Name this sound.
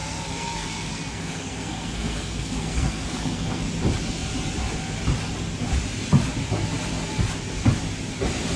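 shearing machine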